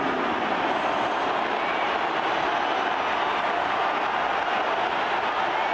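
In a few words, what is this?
crowd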